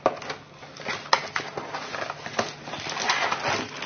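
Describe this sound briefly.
A cardboard kit box being opened by hand and plastic packets of diamond painting rhinestones crinkling as they are pulled out: irregular rustling and crinkling with many small clicks.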